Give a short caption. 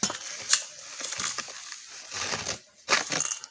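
Plastic scoop digging soda ash powder into a metal bowl on a scale: a run of irregular, crunchy scrapes as the dry granules are scooped and dropped in.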